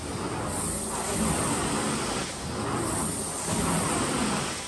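Carpet cleaning machine running: a steady rushing noise with a high whine that swells and dips every second or so. A short knock comes near the end.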